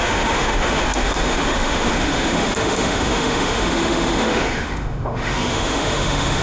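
A motor-driven machine starts abruptly and runs with a loud, steady whir. About five seconds in it winds down briefly, then spins back up.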